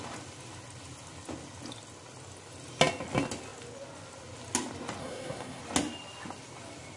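Karanjis deep-frying in refined oil with a low, steady sizzle. Four sharp clicks, about two and a half, three, four and a half and five and a half seconds in, come from a wire spider skimmer knocking against the pan as the fried pastries are lifted out.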